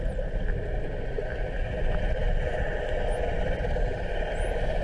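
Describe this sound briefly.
Steady muffled underwater noise picked up through a camera housing, with the drone of boat engines carrying through the water.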